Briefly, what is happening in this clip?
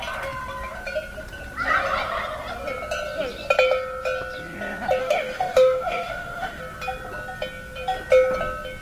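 Bells on cattle clanking and ringing continuously as the herd shifts about in a wooden corral.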